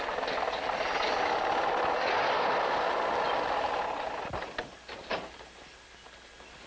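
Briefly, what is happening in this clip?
A motor vehicle passing.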